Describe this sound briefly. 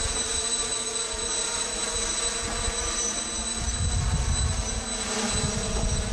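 Hexcopter's six electric motors and propellers buzzing overhead, the pitch wavering as it holds against strong wind.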